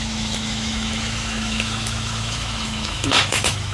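Chicken pieces deep-frying in hot oil, a steady sizzle. Three sharp knocks come close together a little over three seconds in.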